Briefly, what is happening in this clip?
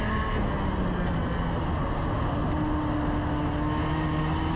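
A 1-litre racing stock car's engine at racing speed, heard from inside the stripped cabin.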